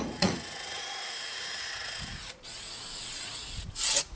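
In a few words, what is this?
hammer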